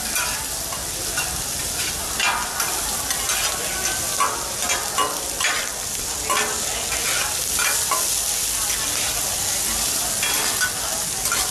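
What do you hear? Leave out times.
Crispy omelettes and bean sprouts sizzling steadily in oil on a large flat steel griddle, with frequent sharp scrapes and clinks of metal spatulas turning them on the griddle.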